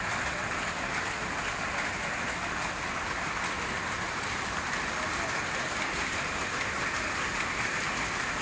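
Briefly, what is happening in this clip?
A steady, even hiss that runs unchanged, with no distinct knocks or other separate events.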